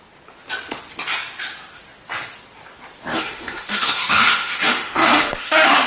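A bull terrier puppy and a miniature schnauzer play-fighting, making short, rough dog vocal outbursts. The outbursts start about half a second in and come faster and louder near the end.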